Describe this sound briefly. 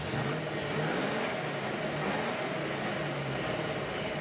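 The PAZ-32053 bus's engine runs at idle and is revved up and let back down a few times, with the pitch rising and falling.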